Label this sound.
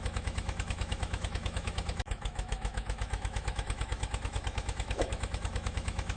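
engine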